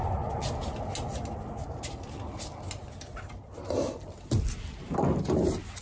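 Handling noises as exhaust wrap and a jubilee clip are worked onto a motorcycle exhaust header: a fading rustle, light scattered clicks, then a few knocks near the end, the loudest about five seconds in.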